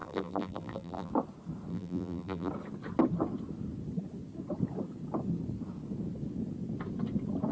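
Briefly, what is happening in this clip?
Small wooden boat on choppy water, waves slapping against the hull, with scattered knocks and clicks.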